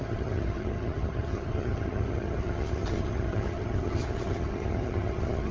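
A steady low hum, with a few faint soft clicks in the second half.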